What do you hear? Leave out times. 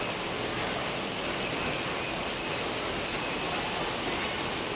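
Steady rushing noise of a running vegetable packing line, with conveyors carrying bell peppers and spray bars washing them with water. A few sharp knocks break through.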